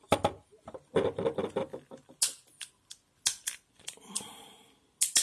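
Hard shell of a green walnut being cracked and pried open by hand: a run of short, crunching cracks and snaps, some in quick clusters. The shell has already hardened.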